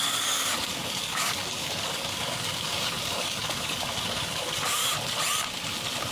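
A cordless drill drives screws into pressure-treated lumber. It runs steadily with a high whine that stops about half a second in, then gives four short bursts as the screw is snugged down.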